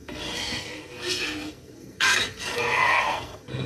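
Metal perforated ladle scraping round the bottom of an aluminium kadai as vermicelli is stirred in simmering milk, in several strokes, loudest a little after two seconds in.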